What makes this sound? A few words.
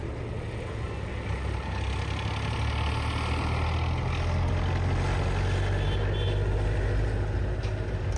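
tractor engine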